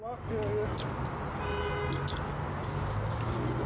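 Road traffic running past, a steady low rumble, with a brief horn-like toot around the middle.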